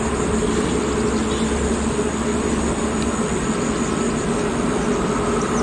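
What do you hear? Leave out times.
Airliner jet engines running, heard as a steady drone with a constant hum under an even rush of noise.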